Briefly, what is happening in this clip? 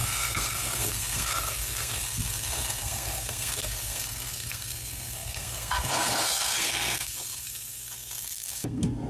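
French toast cubes sizzling in a frying pan, with a few sharp clicks and knocks of a utensil lifting pieces out onto a plate.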